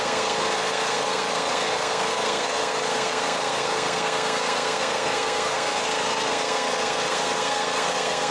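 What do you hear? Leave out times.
Farm tractor engine running steadily as the tractor drives across the field pulling a fertilizer applicator, heard close up.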